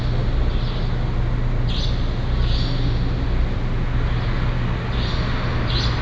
Wufu 4th Rd., Yancheng Dist., Kaohsiung City - Night street
Night street, Bird sound, Traffic sound
Kaohsiung City, Taiwan, 25 April 2018, 00:11